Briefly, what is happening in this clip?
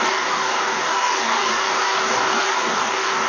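CNC router spindle motor running steadily as its bit carves into a wooden plaque, a constant motor whine over the noise of the cut.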